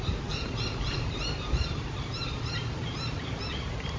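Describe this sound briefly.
Birds calling in the background.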